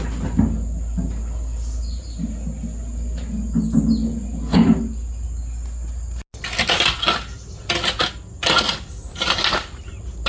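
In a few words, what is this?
footsteps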